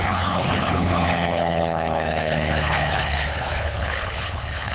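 Single-engine propeller light aircraft flying a low pass: the engine and propeller drone swells to its loudest about two seconds in, its pitch sliding down as the plane goes by, then fades.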